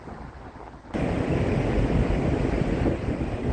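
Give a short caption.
Wind blowing across the microphone on the deck of a moving ship, over a steady rush of water.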